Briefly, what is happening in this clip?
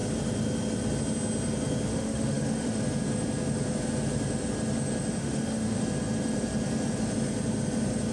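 Aircraft engine drone in flight: a loud, steady hum with a wash of rushing noise and several held tones.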